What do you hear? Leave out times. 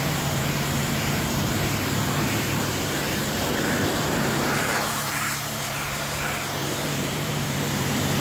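Self-service car wash pressure washer rinsing a car with plain water: the high-pressure jet hisses steadily as it strikes the body panels, with a steady low hum underneath.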